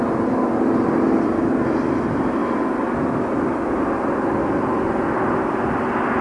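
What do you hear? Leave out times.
Diesel locomotives, Class 55 Deltic 55009 and Class 66 66082, working under full power ('thrash'). The engines make a loud, steady drone with several held tones.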